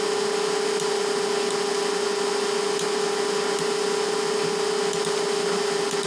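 Steady electrical hum on one tone, with hiss. A few faint, sharp mouse clicks come at irregular intervals as lines are drawn.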